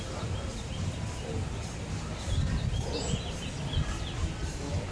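Street ambience: a steady low city hum, with birds chirping, clearest about three seconds in, and a few low thumps around the same time.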